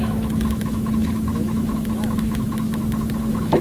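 A boat motor running with a steady, even hum over a low rumble, with a single light knock near the end.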